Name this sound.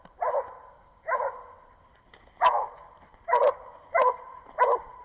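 dog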